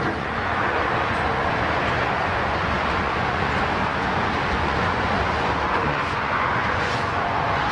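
Steady outdoor background noise, an even rushing hiss and rumble with no distinct events.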